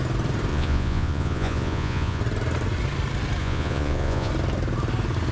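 Small motorbike engine running steadily at low revs, close by.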